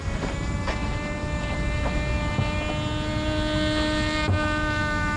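GEPRC Cinelog 35 FPV quadcopter sitting on the ground with its brushless motors spinning at idle: a steady whine that slowly grows louder. Two light knocks, a small one about two and a half seconds in and a sharper one about four and a half seconds in.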